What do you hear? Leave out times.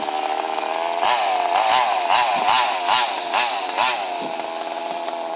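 Radio-controlled car's small engine running, revved in sharp bursts and a run of quick throttle blips.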